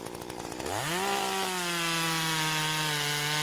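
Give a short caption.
Solo 6651 two-stroke chainsaw cutting firewood logs.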